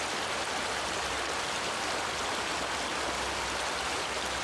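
Shallow stream running over a stony riffle: a steady rush of water.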